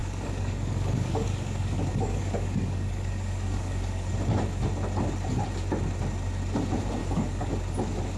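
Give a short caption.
Excavator's diesel engine running steadily at low revs.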